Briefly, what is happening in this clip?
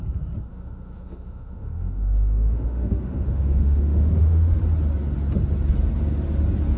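Car driving on a wet road, heard from inside.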